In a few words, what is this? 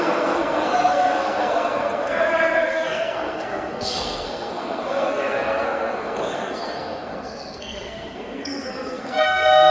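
game horn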